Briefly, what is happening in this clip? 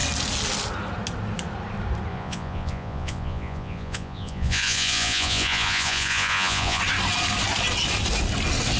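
Garden hose spray nozzle spraying water into an aluminium pressure canner pot in four spells of hissing spray, with water splashing out of the pot onto the deck boards.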